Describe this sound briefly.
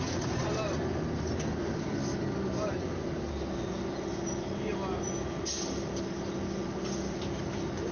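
Interior of a 2002 New Flyer D40LF diesel bus under way.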